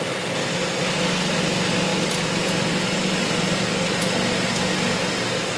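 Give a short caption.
Golf cart's small engine running steadily as the cart drives along a paved street. The engine sound eases off for a while.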